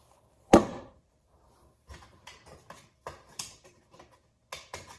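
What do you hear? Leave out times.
Hands working a plastic garage door opener wall button against the wall.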